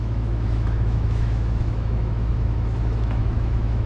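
Steady low rumble of background noise, with a constant hum underneath and an even hiss above it.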